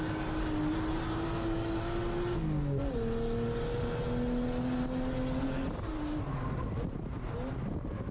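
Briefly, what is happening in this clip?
Nissan R33 Skyline's engine, heard from inside the cabin, held at high revs while drifting without lifting.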